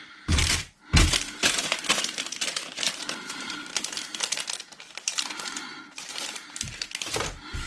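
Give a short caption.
Thin clear plastic bags crinkling as they are handled and opened, with a few dull knocks along the way.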